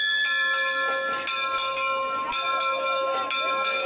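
Church bells ringing, several bells of different pitch struck over and over so their tones keep sounding, with people's voices in the crowd underneath.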